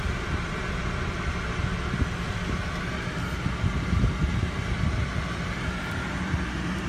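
Steady low hum and hiss inside a stopped car's cabin, with irregular low bumps as the phone is moved around.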